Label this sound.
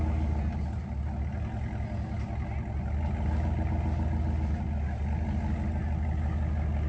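car engine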